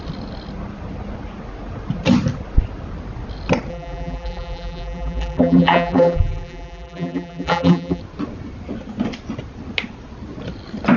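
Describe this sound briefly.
Irregular light knocks and clicks of components being handled on a wooden workbench, as large can-type electrolytic capacitors are picked up and set down on a circuit board.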